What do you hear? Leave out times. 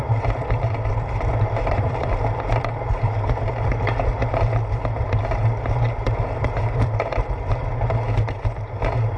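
Bicycle rolling over a concrete path, heard through a camera mounted on the seat post: a steady heavy rumble of road vibration with frequent small knocks and rattles.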